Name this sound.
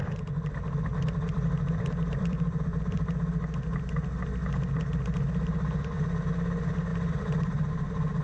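boat engine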